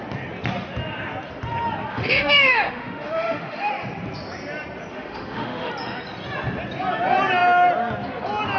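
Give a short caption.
Basketball play on a gym's hardwood court: the ball bouncing as it is dribbled, and many short high sneaker squeaks as players cut and stop, with spectators' chatter echoing in the hall.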